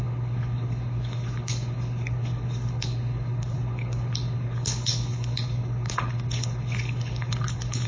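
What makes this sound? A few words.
slime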